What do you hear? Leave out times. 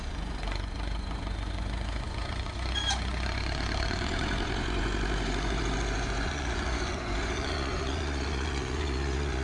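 Turbocharged Ursus C-360 tractor's four-cylinder diesel engine running steadily under load, pulling a cultivator through freshly ploughed soil.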